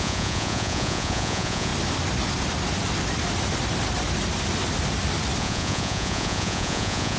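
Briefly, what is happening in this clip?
Water pouring over a low mill dam's spillway into the churning pool below: a steady rushing hiss.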